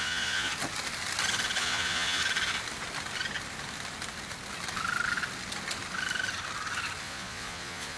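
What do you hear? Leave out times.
Raccoon in a storm sewer calling.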